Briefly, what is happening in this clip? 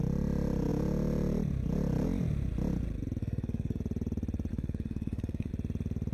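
Dirt bike engine heard close from the bike itself while riding, its pitch rising and falling over and over as the throttle is opened and rolled off, with several hard revs. A few short clatters are mixed in.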